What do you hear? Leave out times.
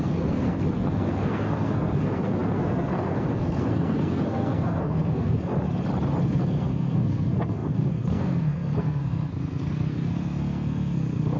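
Honda CRF-X dirt bike's single-cylinder four-stroke engine running under way, its pitch rising and falling with the throttle.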